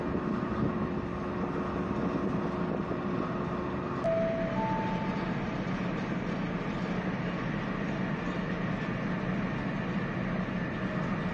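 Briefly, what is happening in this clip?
Steady low rumble of a large car ferry under way: its engines and hull noise.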